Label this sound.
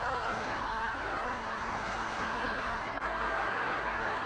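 outdoor ambience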